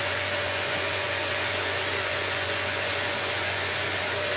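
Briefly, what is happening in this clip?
Hair dryer blowing at its maximum power.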